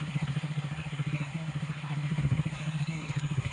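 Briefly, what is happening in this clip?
Engine of the open vehicle being ridden, running steadily with a fast low throb.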